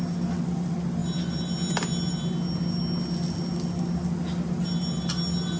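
A steady low hum in the kitchen, with two sharp clicks, about one and a half seconds in and again near the end, as chopped tomatoes are dropped into a metal pot of onions and water.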